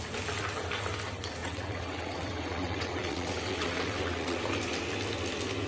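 TECBOT M1 robot vacuum running in cleaning mode: a steady whir of its suction fan and brush motors as it drives over a hard floor, with occasional small ticks as scattered grit and crumbs are drawn in.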